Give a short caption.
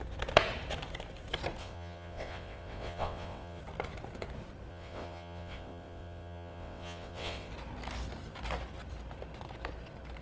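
Paper rustling and crinkling, with light clicks, as the printed paper pieces of a papercraft macaw are folded and their tabs fitted together by hand.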